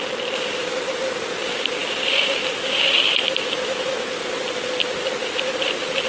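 Underwater sound picked up by a fishing camera sitting on the sandy bottom in the surf: a steady hum with scattered crackling and sharp clicks, loudest in a quick cluster a little past three seconds in.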